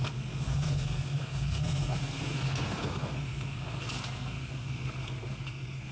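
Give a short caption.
Solid-axle-swapped Toyota Tacoma's 3RZ four-cylinder engine idling and revving in repeated bursts as the truck crawls up wet rock ledges, with knocks from the truck against the rocks.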